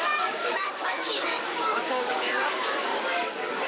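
Many overlapping voices, children's among them, chattering in a busy room; no single voice stands out.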